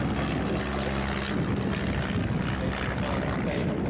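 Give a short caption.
De Havilland Tiger Moth biplane flying overhead.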